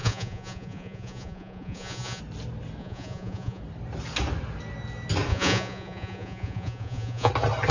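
Metal baking pans being handled and set down on a kitchen counter: scattered knocks and clatters, the loudest near the end, over a steady low hum.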